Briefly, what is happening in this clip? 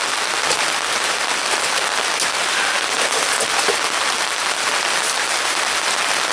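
Steady rain falling on a tarp and wet gravel. Scattered clicks come from the metal-framed folding cot being handled.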